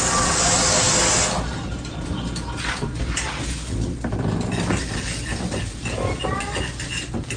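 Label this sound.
water tap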